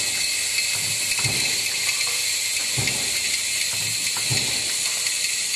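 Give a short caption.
Factory stamping press running a progressive die for steel pipe clamps.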